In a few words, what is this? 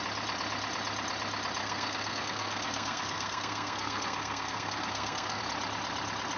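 diesel engine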